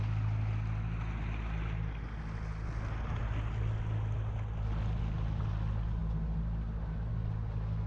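Boat engine running steadily under way, with a rush of water and wind noise over it; the sound cuts out for a split second near the end.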